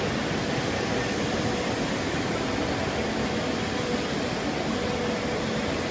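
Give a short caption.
Machinery of an organic fertilizer granulation line, rotary drums among it, running steadily: a dense mechanical drone with a faint whine that comes and goes.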